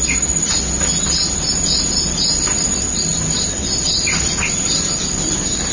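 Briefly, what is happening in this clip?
Crickets trilling steadily at a high pitch, with scattered short bird chirps.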